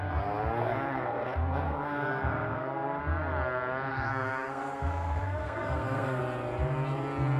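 Racing motorcycle engines revving hard, their pitch rising and falling again and again as the bikes come down the street and pass.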